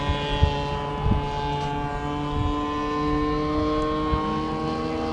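Radio-controlled model airplane engine running in flight, a steady propeller drone whose pitch drifts slightly as the plane moves. Wind buffets the microphone with low thumps in the first second and a half.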